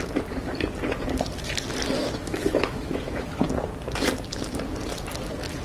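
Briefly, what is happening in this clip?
Close-miked chewing of a whole sauced grilled chicken leg taken in one mouthful: wet, sticky mouth sounds with many small clicks.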